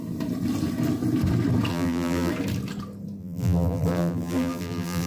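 Just-boiled water poured from a kettle in a stream into a stainless steel sink and down the drain, flushing baking soda and white vinegar through to clear odours and clogs. The pouring breaks briefly a little after two and a half seconds in, then goes on after a knock.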